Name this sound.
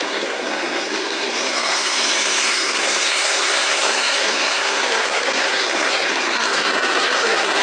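model train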